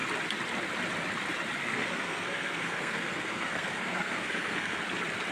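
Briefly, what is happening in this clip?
Steady rush of running water.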